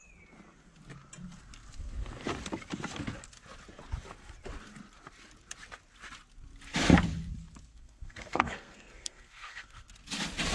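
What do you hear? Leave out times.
Steel door of an outdoor wood furnace unlatched and opened, and slabs of scrap wood tossed into the firebox onto the coals: a series of knocks and wooden clatters.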